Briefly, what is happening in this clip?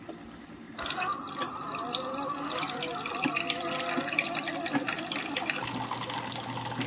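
Two Keurig K-Supreme single-serve coffee makers brewing 8-ounce cups: the water pump runs and coffee streams and trickles into glass mugs.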